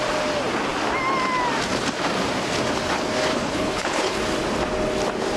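Single Suzuki 300 hp four-stroke V6 outboard on a Wellcraft center console running at speed, with the hull's wake and spray hissing steadily. A short pitched tone sounds about a second in.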